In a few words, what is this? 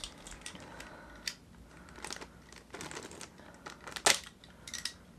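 plastic bag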